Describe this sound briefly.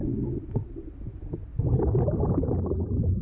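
A scuba diver's exhaled bubbles from the regulator, heard underwater.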